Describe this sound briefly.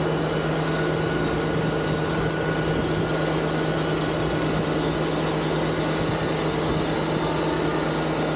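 Portable sawmill machinery running steadily: a constant engine drone with an even rushing noise over it.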